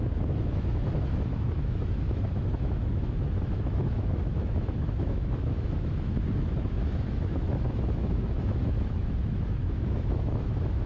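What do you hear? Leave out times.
Steady wind and road noise from a car driving along at speed, dominated by a low rumble of wind on the microphone.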